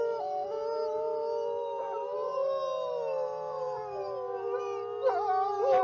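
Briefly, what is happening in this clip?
A pack of wolves howling in chorus: several long, overlapping howls that glide slowly in pitch.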